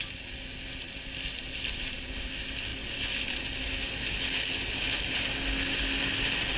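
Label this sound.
flail mower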